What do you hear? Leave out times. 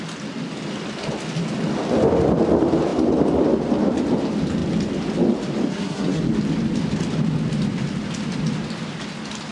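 Thunderstorm: rain falls steadily while two long rolls of thunder build and fade.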